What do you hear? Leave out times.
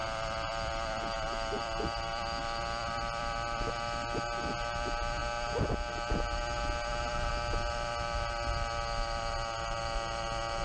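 YD100 motorized bicycle engine running at a steady cruising speed, with wind noise underneath.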